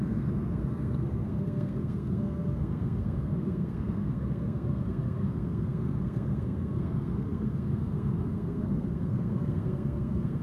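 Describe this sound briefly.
Steady cabin noise inside an Embraer E175 airliner in flight: the low rush of airflow and its GE CF34 turbofan engines, heard from a window seat, with a faint steady tone humming through it.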